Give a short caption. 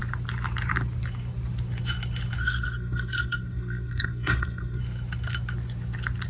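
A domestic cat crunching dry kibble, faint bouts of crackly chewing coming in clusters.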